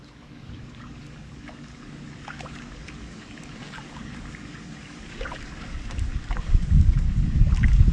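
Kayak paddling: water dripping and splashing lightly off the double-bladed paddle blades in small scattered ticks over a faint low hum. From about six seconds in, a loud low rumble that swells and fades takes over.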